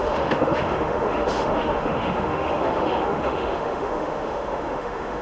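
Several military helicopters flying over, their steady rumble fading slowly as they move off. A bird chirps repeatedly over it.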